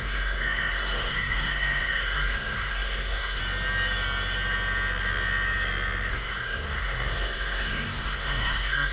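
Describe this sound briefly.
Angle grinder grinding the welds of a steel patch plate on a leaking pipe, a steady high whine whose pitch wavers slightly as the disc is worked along the seam.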